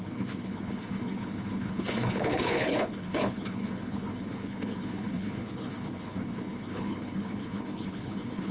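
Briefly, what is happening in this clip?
A steel marking knife blade scoring wood along a steel ruler.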